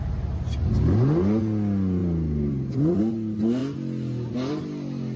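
A BMW's engine idling, then revved: one long rise about a second in that falls away slowly, followed by three short throttle blips, each dropping back toward idle.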